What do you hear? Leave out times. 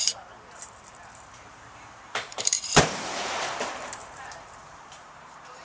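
Gunshots on a shooting range.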